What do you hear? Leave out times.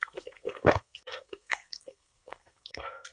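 Close-miked eating sounds: glass noodles and beef-rib soup slurped from a ladle.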